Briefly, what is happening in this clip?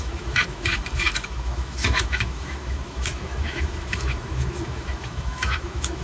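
Metal double-pointed knitting needles clicking lightly against each other as stitches are knitted in the round, in irregular single clicks and short clusters, over a faint low hum.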